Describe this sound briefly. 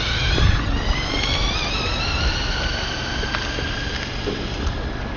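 Electric drive motors and gears of a motorized LEGO Technic 42172 McLaren P1 whining as the car accelerates away.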